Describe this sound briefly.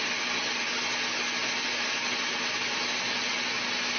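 High-power countertop blender running at full speed, puréeing cauliflower with a little added water.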